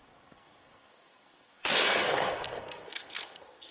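One loud blast about two seconds in, a Mosin-Nagant rifle shot at a Tannerite target, trailing off in a long rolling echo over the next two seconds. Two sharp cracks follow near the end.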